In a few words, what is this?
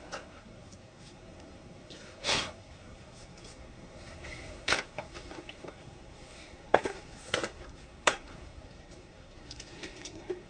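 lathe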